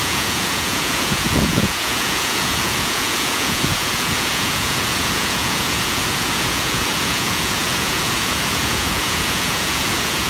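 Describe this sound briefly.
Water pouring steadily over a curved concrete dam spillway into the pool below, a constant rushing noise.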